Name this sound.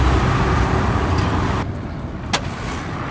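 vehicle engine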